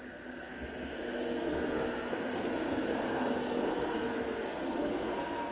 Soundscapes > Urban
Passing Tram 9
A sound of a tram passing by. The sound was recorded from Tampere, next to the tracks on the street. The sound was sampled using a phone, Redmi Note 10 Pro. It has been recorded for a course project about sound classification.